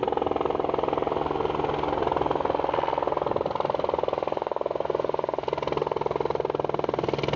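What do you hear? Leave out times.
Radio-controlled scale model helicopter, built as an AS350 Écureuil, in flight: its engine and rotor run continuously.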